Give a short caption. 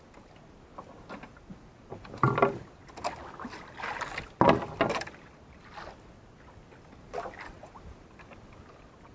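Water and handling sounds in a small outrigger fishing boat: several separate bursts of splashing and knocking against the hull.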